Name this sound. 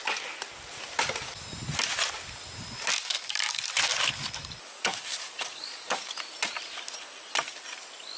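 chopping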